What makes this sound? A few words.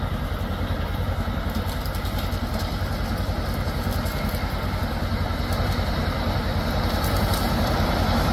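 bulldozer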